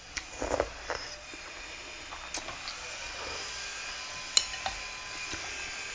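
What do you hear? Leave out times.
Someone slurping and chewing noodle soup.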